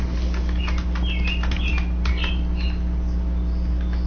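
Keystrokes on a computer keyboard: a scattering of separate key taps over a steady low hum, with a few short high chirps about one to three seconds in.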